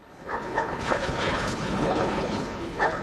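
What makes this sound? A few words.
voices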